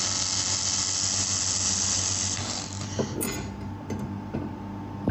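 2000 W handheld laser welder with wire feeder welding 4 mm mild steel: a steady hiss that stops about two seconds in as the weld ends. Afterwards a few faint clicks and a sharp knock near the end as the steel piece is handled.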